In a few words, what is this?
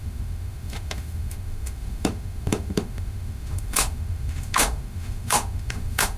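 slime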